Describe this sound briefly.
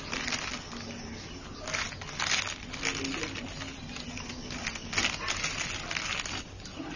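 A thin plastic sheet crinkling and rustling in short bursts as fingers gather grated coconut off it and drop it into a steel bowl.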